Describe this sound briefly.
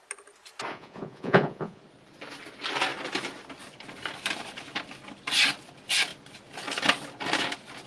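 Abrasive sharpening plate rubbed back and forth along a knife edge held in a KMFS Rival two-sided sharpener: a quick run of short scraping strokes.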